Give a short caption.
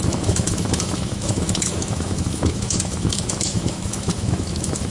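Wood fire burning down to glowing embers, giving irregular sharp crackles and pops over a steady low rumble.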